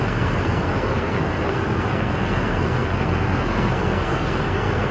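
Steady outdoor background noise: an even hiss and rumble with no distinct events.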